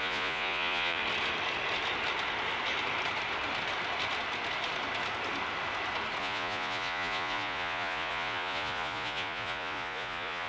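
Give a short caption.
Model freight train running steadily past on the layout track, its wheels rolling and clicking over the rail joints.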